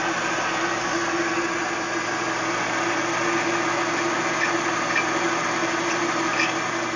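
Vertical milling machine's spindle motor running steadily with a drill in the chuck, fed down into the end of a plate, with a few light ticks in the second half.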